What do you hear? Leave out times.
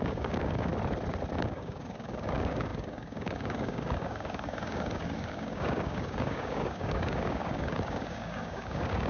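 Twin-turbine Bell 412 rescue helicopter at take-off power, its rotor beating rapidly over a steady high turbine whine, as it lifts off and climbs away.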